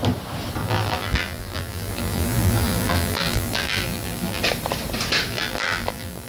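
Handling noise from a hand-held camera phone: irregular clicks and knocks, several a second, over a faint steady hiss.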